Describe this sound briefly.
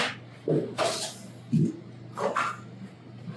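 Safety-harness webbing and buckles being handled while the harness is fitted and tightened.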